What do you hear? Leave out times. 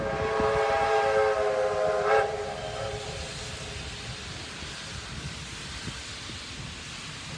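Steam locomotive whistle sounding three long blasts, each a chord of several notes.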